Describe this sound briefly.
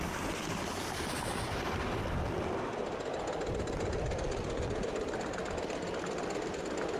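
Gauge 1 model train running on garden railway track, a steady rolling and clattering of wheels on the rails.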